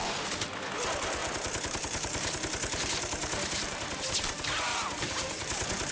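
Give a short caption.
Rapid, continuous gunfire, with many guns firing at once in a sustained exchange of fire.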